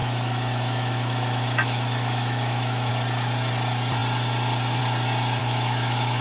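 Electric meat grinder motor running with a steady hum while regrinding a crumbled chicken sandwich, the mixture being pushed through and extruded from the grinding plate.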